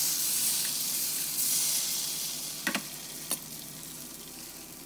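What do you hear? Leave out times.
Thin neer dosa batter of rice flour and coconut sizzling on a hot iron dosa pan as it is ladled on.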